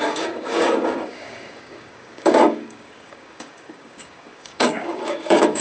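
Stainless-steel wire basket of an ultrasonic cleaner scraping and rattling against the metal tank as it is lifted out of the cleaning solution, in a few separate bursts with short pauses between.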